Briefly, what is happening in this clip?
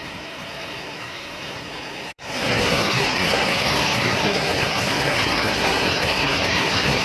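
Waterfall plunging into its pool: a steady, unbroken rush of falling water.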